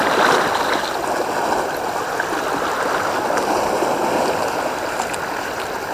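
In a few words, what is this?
waves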